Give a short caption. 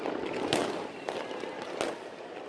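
Many fireworks going off at once from several launch points.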